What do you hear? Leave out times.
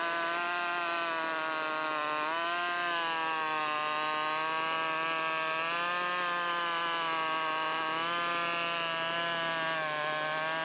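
Ported Poulan S25 AV two-stroke chainsaw at full throttle cutting through a log.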